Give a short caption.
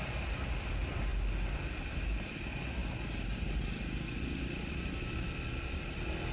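Wind noise buffeting the microphone of a camera mounted on a moving sport motorcycle, with the motorcycle's engine running steadily underneath.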